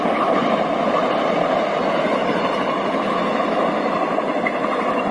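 Passenger train running past on the rails, a steady rumble of wheels and cars that eases off slightly as the last cars pull away.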